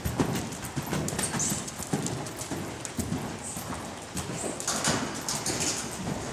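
Appendix Quarter Horse's hooves striking the soft dirt footing of an indoor arena as it moves under saddle: a steady rhythm of dull hoofbeats, roughly two a second.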